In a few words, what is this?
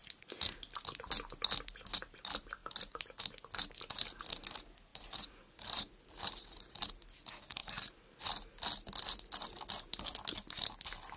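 fingernails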